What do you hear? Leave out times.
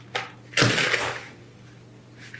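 Kitchen handling sounds of a teaspoon and bowl as ground cardamom goes into the walnut-and-sugar baklava filling: a few sharp clicks and two longer scraping rustles.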